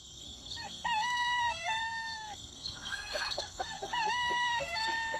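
A rooster crows twice, with short clucking calls in between and a steady high-pitched background throughout.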